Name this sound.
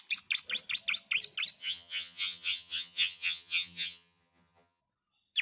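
prinia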